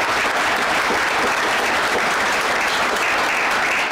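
Audience applauding: many people clapping together, steady and loud.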